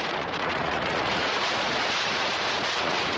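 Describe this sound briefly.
Wind rushing over the microphone of a phone on a moving motorbike: a loud, steady noise with no clear engine note.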